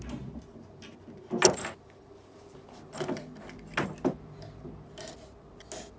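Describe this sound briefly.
Small metal parts clinking and clicking as an aluminium mounting plate, stepper motor and loose screws are handled and fitted by hand.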